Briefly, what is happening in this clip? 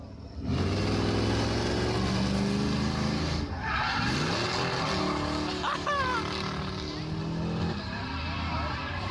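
Lincoln's V8 revving hard during a burnout, its pitch rising and falling again and again, with the tyres screeching as they spin. The engine note drops off briefly a few times between pulls.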